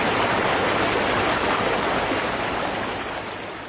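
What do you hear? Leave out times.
River water flowing steadily over rocks.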